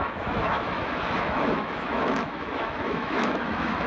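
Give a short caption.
Propeller warbird's piston engine in a flying display.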